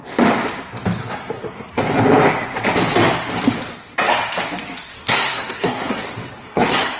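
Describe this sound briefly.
Cardboard box being slit along its tape with a knife and its flaps pulled open: a run of short, irregular cardboard scrapes and rustles.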